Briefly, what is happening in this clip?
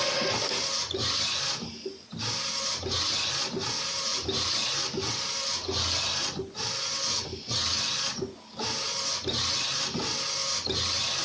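Homemade direct-to-garment printer built from an Epson SureColor SC-P600 inkjet, printing: the print-head carriage shuttles back and forth with a steady, even rhythm of clicks.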